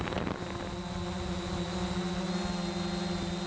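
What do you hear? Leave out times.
Quadcopter drone's motors and propellers whining steadily with a high pitched hum, heard through its onboard camera.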